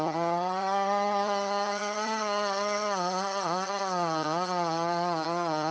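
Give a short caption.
Two-stroke petrol chainsaw cutting into a thick tree trunk at full throttle, its engine pitch dipping again and again as the chain bogs in the wood.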